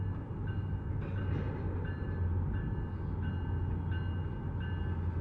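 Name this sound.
train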